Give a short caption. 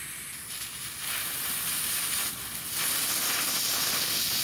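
Ground novelty fireworks burning one after another, among them a TNT 'Cock Crowing At Dawn' rooster and a Dominator 'Chicken Laying Egg': each sprays sparks with a loud hiss.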